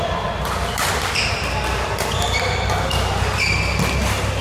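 Badminton rally: sharp racket hits on the shuttlecock, a loud one about a second in and another about four seconds in, with short high squeaks of court shoes on the mat between them.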